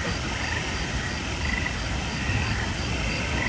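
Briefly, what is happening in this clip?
Frog-like chirping and croaking calls repeating over and over.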